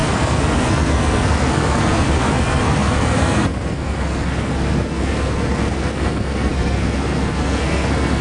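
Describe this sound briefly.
Car ferry under way.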